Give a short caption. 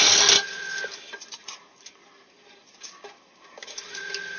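A gouge cutting a spinning madrone and walnut bowl blank on a wood lathe: a loud hiss of shavings over the steady hum of the lathe, in long passes broken by brief lifts of the tool.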